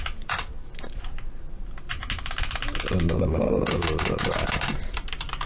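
Typing on a computer keyboard: a string of key clicks, faster in the middle, with a low voice murmuring under the keystrokes partway through.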